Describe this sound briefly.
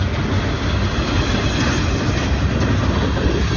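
Freight train of empty intermodal well cars rolling past, a steady rumble of steel wheels on the rails.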